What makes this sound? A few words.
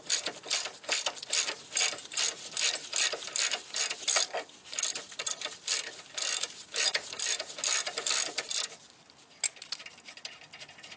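ratchet wrench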